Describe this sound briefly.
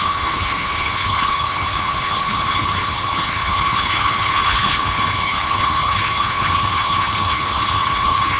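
B-52 bomber's TF33 turbofan jet engines running on the ground: a steady high whine of several fixed tones over a constant rushing noise, rising and falling a little in loudness.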